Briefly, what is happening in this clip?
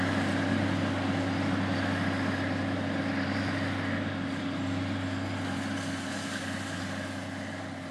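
Minneapolis-Moline G-1050 tractor's diesel engine running steadily under load while pulling a hay rake.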